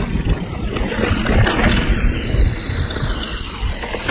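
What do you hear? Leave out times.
Mountain bike (Liv Pique 3) riding a dirt singletrack: a steady rolling rumble of tyres on the trail, with scattered clicks and knocks of the bike rattling over bumps.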